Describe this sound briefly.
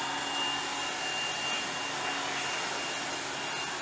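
Handheld electric blower running steadily, a constant motor noise with a thin high whine.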